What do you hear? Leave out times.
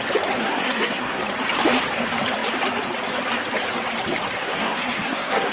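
Small shallow stream running and trickling over rocks, a steady babble of water, with a few light splashes from people moving in it.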